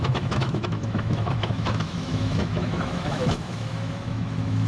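Excavator diesel engine running steadily, with a quick, irregular run of metallic clanks and knocks through the first three and a half seconds.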